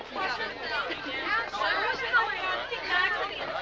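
Overlapping chatter of several young women's voices, with no clear words.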